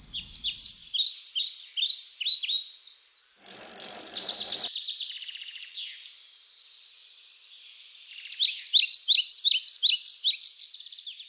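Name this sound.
birds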